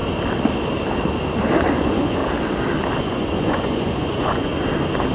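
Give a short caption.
Footsteps walking on a dirt track, irregular scuffing steps, over a steady high-pitched chorus of night insects such as crickets.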